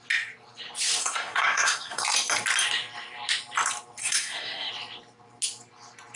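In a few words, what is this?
metal tools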